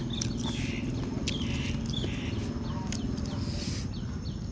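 Eating sounds: chewing and soft handling of noodles and papaya salad, with scattered small clicks. Small birds chirp repeatedly in the background over a steady low hum.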